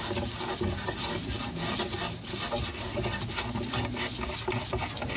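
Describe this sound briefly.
Hand-tightening a faucet's jam nut onto its threaded shank under a bathroom sink: rubbing, scraping and small clicks of hands working the nut.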